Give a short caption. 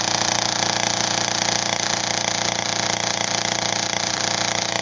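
Push-pull solid-state Tesla coil firing sparks into the air from its breakout point, a steady pitched buzz set by its 555-timer interrupter.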